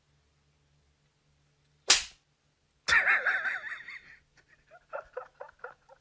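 A sharp smack about two seconds in, followed by a loud, wavering high cry lasting about a second, then a quick string of short sounds near the end.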